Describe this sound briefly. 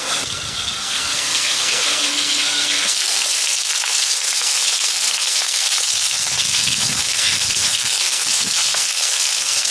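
Pieces of katla fish, rubbed with salt and turmeric, sizzling as they shallow-fry in hot mustard oil in a kadai.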